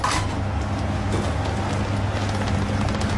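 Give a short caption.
Busy kitchen sounds: clinks and knocks of pots, pans and utensils over a steady low hum.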